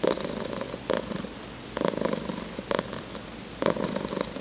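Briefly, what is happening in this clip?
Domestic cat purring while its head is petted.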